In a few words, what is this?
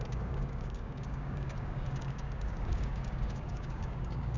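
car engine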